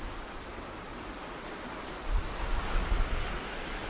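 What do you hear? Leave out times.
Sea waves breaking and washing up on a sandy beach.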